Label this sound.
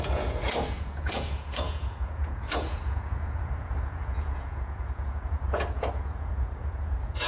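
sawmill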